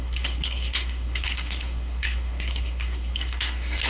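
Typing on a computer keyboard: an irregular run of light key clicks as a username and password are entered, over a faint steady low hum.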